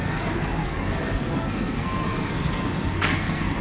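Outdoor town-square ambience: a steady low rumble of road traffic with faint distant voices, and one brief sharp click about three seconds in.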